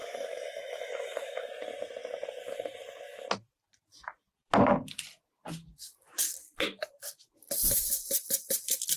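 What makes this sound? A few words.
spatula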